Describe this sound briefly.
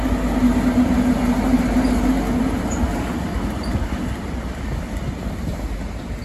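GWR Class 43 HST power car passing close by.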